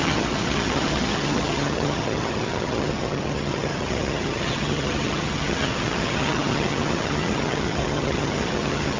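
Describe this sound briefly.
Steady rushing noise of breaking surf, with wind buffeting the microphone.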